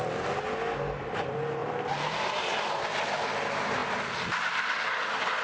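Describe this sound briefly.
Subaru WRX STI's turbocharged flat-four boxer engine revving hard, the pitch climbing and dropping again and again through the gears as the car is drifted on gravel, with tyres scrabbling and stones spraying.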